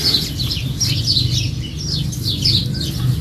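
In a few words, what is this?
bird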